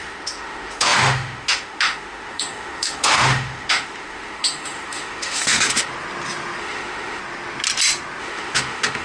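Pistol shots in an indoor shooting range, the first from a Glock 22C .40-calibre handgun: a loud shot at the start, two more about a half and two and a half seconds in, and another near the end, each ringing off the range walls. Lighter cracks and metallic clicks fall in between.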